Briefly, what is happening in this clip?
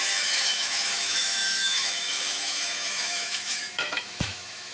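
Table saw ripping a wide wooden slab lengthwise, the blade cutting steadily through the board.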